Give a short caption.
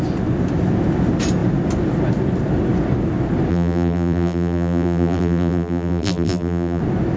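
Steady cabin roar of a Boeing 787-10 in flight, heard from a window seat: engine and airflow noise during the descent.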